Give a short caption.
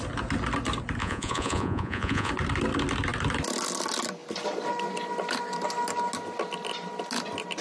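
Typing on a computer keyboard: rapid runs of key clicks in bursts, with brief pauses between them.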